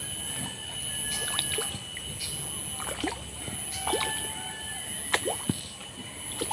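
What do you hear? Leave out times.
Fish taking food or air at the surface of a pond: scattered small, faint plops and gulps, irregular, a few close together at times.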